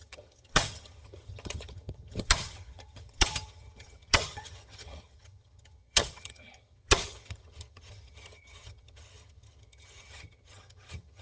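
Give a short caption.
A machete chopping at bamboo stems at the base of a clump, clearing away the dead stems around the culms.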